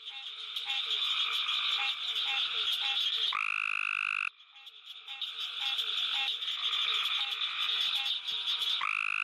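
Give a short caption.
Adult male Cope's gray tree frog giving its advertisement call.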